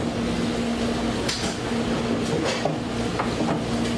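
Restaurant kitchen background: a steady machine hum with a few light clicks and knocks, the clearest about one and a half seconds in.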